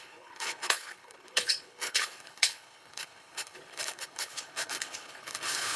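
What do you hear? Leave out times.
Digging in garden soil with a hand tool.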